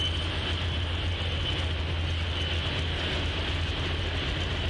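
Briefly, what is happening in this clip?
Freight train passing.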